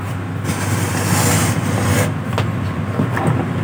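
Light clicks and knocks as a vintage amplifier's metal chassis is handled, over a steady background rumble.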